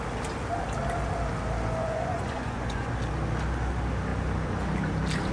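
A steady low rumble, with a few light clicks and rustles as cabbage leaves are handled in a metal pot, more of them near the end.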